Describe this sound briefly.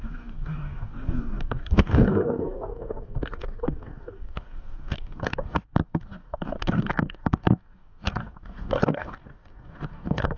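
Sea water sloshing and gurgling around a GoPro camera that dips in and out of the surface, with irregular splashes and bubbling throughout.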